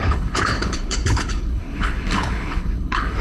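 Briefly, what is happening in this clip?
Clunks, knocks and rubbing of drain pipe and fittings being handled.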